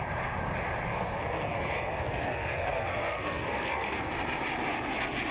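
Jet aircraft in flight: a steady rushing engine drone with a faint whine that slowly falls in pitch.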